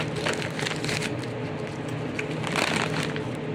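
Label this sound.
pork rinds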